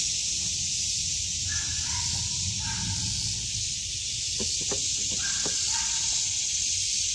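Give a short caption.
Steady, high-pitched drone of insects in the woods, with a few short chirps over it.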